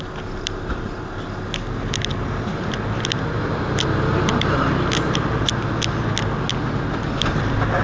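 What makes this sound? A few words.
bus engine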